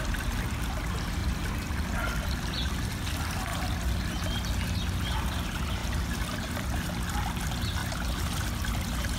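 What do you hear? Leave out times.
Garden fountain trickling and splashing, with many small irregular splashes over a steady low rumble.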